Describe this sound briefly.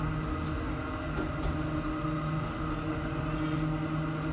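Interior running noise of Hakone Tozan Railway car 103 under way: a steady low hum with a rumble beneath it.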